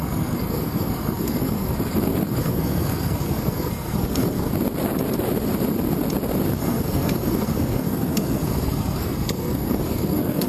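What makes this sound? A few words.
wind noise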